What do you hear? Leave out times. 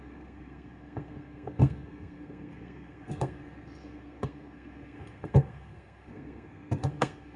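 Punch-down tool seating and cutting wires into the slots of a network keystone jack: about a dozen sharp clicks at irregular intervals. A steady hum runs underneath.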